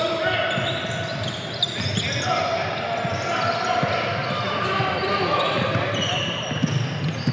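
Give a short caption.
A basketball being dribbled on a hardwood gym floor, with players and spectators talking and calling out in the echoing hall.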